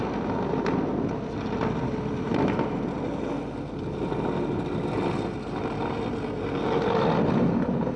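Concrete block dragged on a rope across a concrete floor: a continuous rough scraping, with a few sharper knocks as it jolts along.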